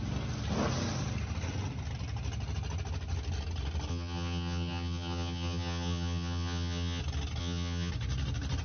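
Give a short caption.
Drag-racing car engines.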